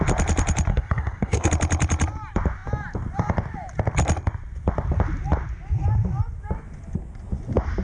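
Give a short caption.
Paintball markers firing rapid strings of shots, the strings starting and stopping throughout.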